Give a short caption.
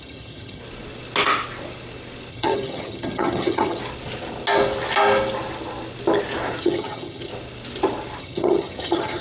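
Wooden spoon stirring chopped onions and garlic sautéing in olive oil in a stainless steel pot.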